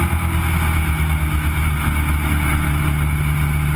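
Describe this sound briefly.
Onboard sound of a Legend race car's four-cylinder Yamaha motorcycle engine running hard at racing speed, the revs climbing and dropping again and again through gear changes and corners.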